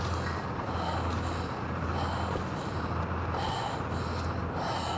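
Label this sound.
breathing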